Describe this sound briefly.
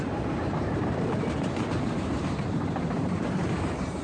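Freight train of autorack cars rolling past close by.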